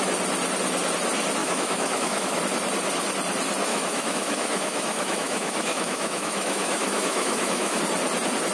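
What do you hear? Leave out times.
Multi-head computerized embroidery machine running, a loud, fast, steady mechanical clatter of its many needle heads stitching.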